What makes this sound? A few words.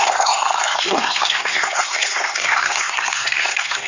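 stream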